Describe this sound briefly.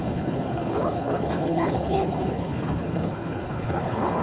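Steady engine and tyre noise heard from inside a moving car's cabin.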